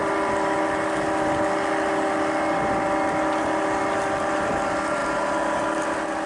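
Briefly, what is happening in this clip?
Marsh Master amphibious tracked vehicle running steadily under load as it pulls a disc harrow, a constant engine drone with several held whining tones over a rough low rumble.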